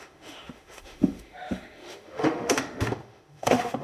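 A series of knocks and rattles of things being handled and moved about while a pair of scissors is fetched, with the loudest clatter near the end.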